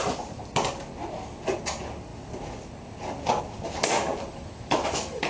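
Katana test-cutting a rolled half tatami mat: sharp swishing cuts and dull knocks of mat pieces, several in a row, the loudest right at the start and again about four seconds in.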